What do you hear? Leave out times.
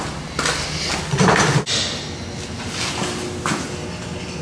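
A stiff, hard-to-work closet door being handled. A sharp knock comes first.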